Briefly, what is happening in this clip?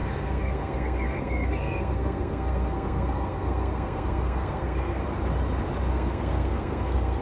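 Large crude oil tanker passing close.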